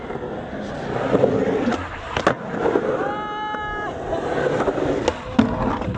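Skateboard wheels rolling over smooth concrete, with sharp clacks from the board about two and a half seconds in and twice near the end.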